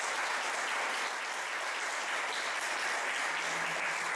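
Audience applauding: many people clapping in a steady, dense wash of claps.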